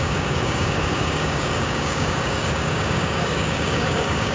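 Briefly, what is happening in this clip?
Ferry boat's engine running steadily while the boat is underway, a loud, even drone with no change in speed.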